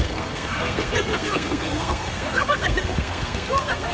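Indistinct chatter of several people talking and calling at a distance, over a low steady rumble.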